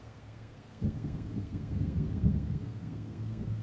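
Low rumble of thunder that starts abruptly about a second in and keeps rolling and crackling, with a louder crack near the middle.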